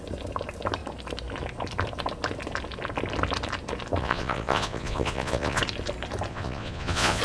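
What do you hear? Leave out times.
Thick chicken mole sauce bubbling in a saucepan at a simmer, with a steady stream of irregular soft pops as bubbles break through the surface.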